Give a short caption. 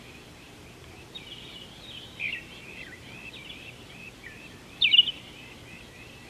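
Wild birds calling and chirping: many short, high notes, some in quick trills, coming in irregular bouts.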